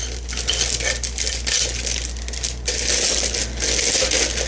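Plastic packaging crinkling and rustling as it is pulled off a ceramic wax warmer, in irregular handling bursts.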